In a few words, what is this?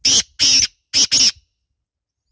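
black francolin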